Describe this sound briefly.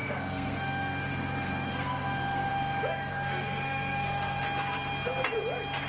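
M109A6 Paladin self-propelled howitzer heard from inside the turret.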